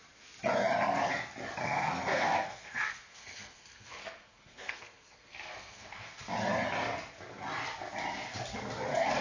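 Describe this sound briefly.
Two shar-pei dogs play-fighting, growling in irregular bursts throughout.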